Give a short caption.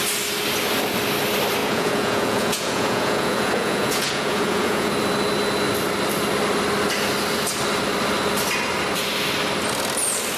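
Automatic bag-filling and sewing packing line running: a steady machine din with frequent clicks and knocks from its clamps and moving parts.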